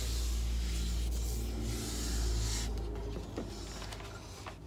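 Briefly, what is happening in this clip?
Hands rubbing glued decoupage paper flat against a painted wooden board.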